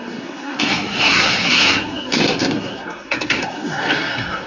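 Hand-tool work on metal under a truck: a burst of mechanical whirring about a second in, then scattered sharp metal clicks and knocks of tools and hardware.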